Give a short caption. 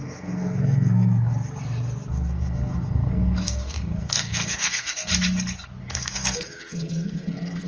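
Aluminium foil rubbed quickly back and forth over a TV remote's circuit board, a faint rapid scrubbing in two spells.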